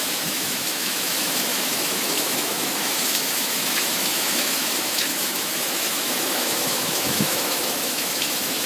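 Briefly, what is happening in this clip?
Heavy wind-driven rain pouring down in a violent storm.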